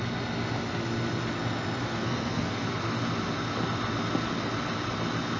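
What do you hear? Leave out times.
Steady hum and hiss of a running ACE KISS 102 selective soldering machine, holding a few faint steady tones.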